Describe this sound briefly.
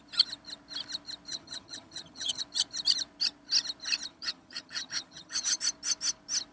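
Common myna nestlings begging.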